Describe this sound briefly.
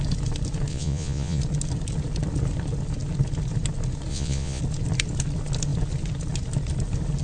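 Wood fire burning in a boiler firebox: a steady low rumble with scattered sharp crackles and pops.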